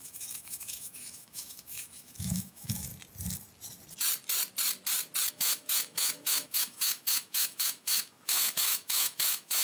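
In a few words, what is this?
sanding sponge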